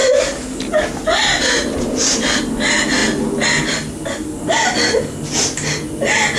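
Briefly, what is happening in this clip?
A woman sobbing.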